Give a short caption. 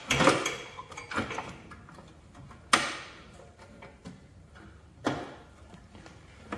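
Irregular metal clicks and knocks as a hydraulic control valve and its hose fittings are handled and fitted into a garden tractor's dash.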